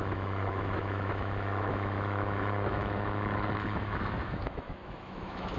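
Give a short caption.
Toyota Landcruiser 79 Series ute driving along a road, heard from inside the cab: steady engine drone over tyre and road noise.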